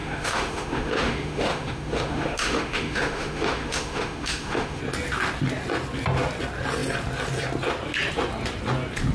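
A person chewing crunchy fresh vegetables and spicy long-bean salad, heard as a string of quiet, irregular crunches and mouth clicks.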